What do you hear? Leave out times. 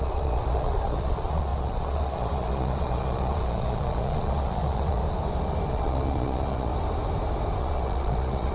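Steady cabin drone of a Cessna 208 Caravan's PT6A turboprop engine and propeller, with rushing airflow.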